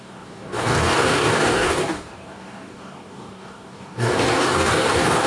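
Baby Lock Imagine overlock machine (serger) running in two short runs of about a second and a half each, with a pause between, stitching trim onto an orange knit t-shirt.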